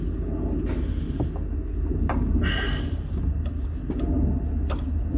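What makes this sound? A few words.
hand tools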